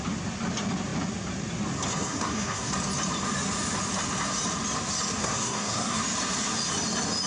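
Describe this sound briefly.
Kobelco SK200 hydraulic excavator's diesel engine running steadily while the machine travels on its steel tracks, the track chains clanking and squealing.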